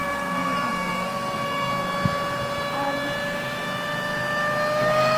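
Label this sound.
electric ducted fan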